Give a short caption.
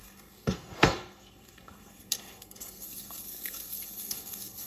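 Wire whisk stirring thick Alfredo sauce in a stainless steel pot.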